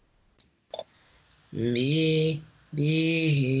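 A man's voice chanting Quranic Arabic in two long, drawn-out syllables of about a second each, after a quiet start broken by a couple of faint clicks.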